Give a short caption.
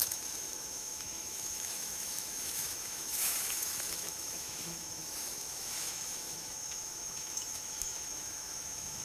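Steady high-pitched insect chorus.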